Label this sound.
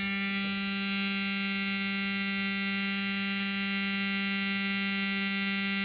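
seatbelt buzzer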